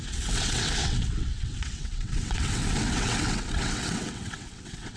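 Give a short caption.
Skis carving and scraping over packed snow through a run of turns.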